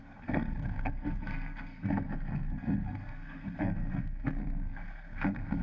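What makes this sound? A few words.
rowing boat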